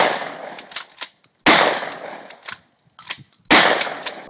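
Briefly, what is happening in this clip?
Six gunshots from a handheld gun.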